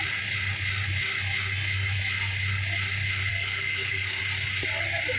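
Steady hiss with a faint high whine over a low hum, and a few faint soft pops from thick gravy simmering in the pan.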